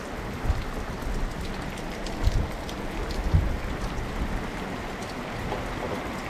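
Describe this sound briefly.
Steady rain falling on a surface, with many small sharp drop taps and a few low thuds.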